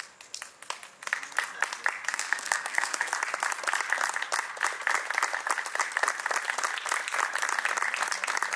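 A small audience applauding: a few scattered claps at first, then steady applause from about a second in.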